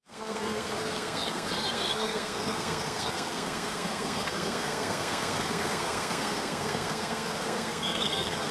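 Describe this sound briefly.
Waterfall rushing steadily.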